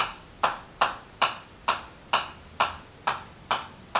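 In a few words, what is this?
golf ball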